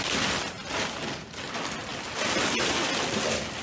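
Plastic poly mailer bag crinkling and rustling as it is opened and the contents are pulled out, with a sharp loud crackle just after the start.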